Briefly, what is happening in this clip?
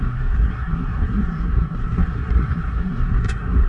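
Cockpit noise of an Embraer E190 rolling out and taxiing after landing: a steady hum of the engines and airflow over a low rumble of the wheels on the pavement.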